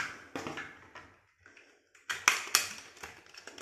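Small clicks and taps of a plastic lip gloss tube and its cardboard packaging being handled and unpacked by hand. The two sharpest clicks come about two and a half seconds in.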